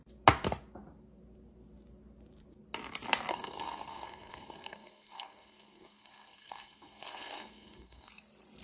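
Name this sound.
water pouring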